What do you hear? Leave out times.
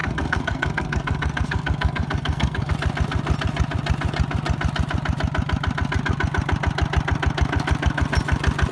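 Two-wheel walking tractor's single-cylinder diesel engine running steadily while pulling a disc plough through the soil, with an even, rapid firing beat.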